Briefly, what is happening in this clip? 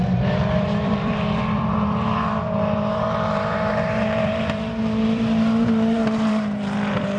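A single dirt-track race car's engine running hard through a timed lap, its pitch rising and falling as it accelerates down the straights and lifts for the turns.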